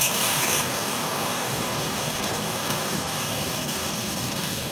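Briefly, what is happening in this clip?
Vacuum cleaner running with its nozzle following a dovetail cutter to suck up cast-iron dust as the saddle's dovetail is milled.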